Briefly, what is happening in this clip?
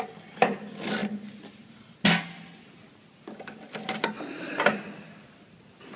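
Irregular knocks, clicks and short scrapes from hands working the parts of a PP string wound filter cartridge machine and a freshly wound cartridge on its spindle.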